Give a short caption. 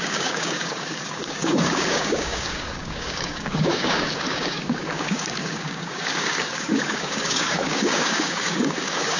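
Kayak paddle blades dipping and splashing in rhythm, with water lapping along the hull of a Wave Sport Recon kayak.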